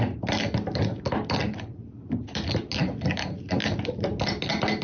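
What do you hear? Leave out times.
Metal spoon stirring PVA glue in a glass bowl as the borax activator turns it into slime: rapid, irregular clicking of the spoon against the bowl.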